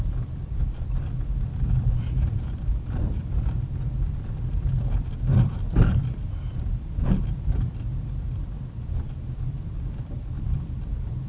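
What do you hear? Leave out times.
Car driving.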